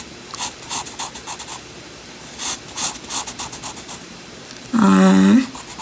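Pencil scratching on paper in short, faint strokes while drawing. About four and a half seconds in, a person gives a brief hum, louder than the pencil.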